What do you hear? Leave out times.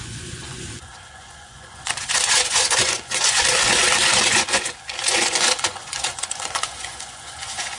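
Stir-fried instant ramen being tossed and stirred with metal chopsticks in a pot on a gas hob: a low steady sizzle with light taps of the chopsticks against the pot.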